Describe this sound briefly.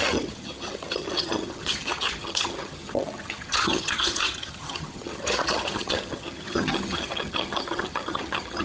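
Close-miked, wet chewing and mouth smacks of someone eating spicy mutton curry with rice by hand, with many irregular sticky clicks.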